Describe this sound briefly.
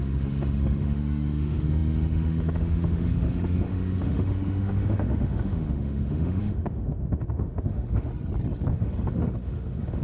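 Motor vehicle engine pulling away.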